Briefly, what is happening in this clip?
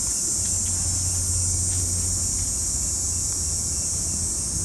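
A steady, high-pitched chorus of insects goes on without a break, with a steady low hum underneath.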